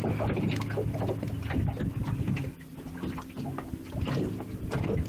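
Small waves lapping and slapping irregularly against the hull of a small metal fishing boat at anchor, over a low steady hum.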